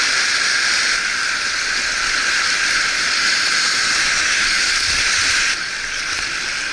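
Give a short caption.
Whitewater river rapids rushing around a kayak.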